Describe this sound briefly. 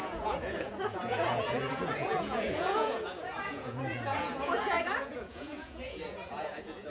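Several people chatting at once, overlapping voices with no single clear speaker.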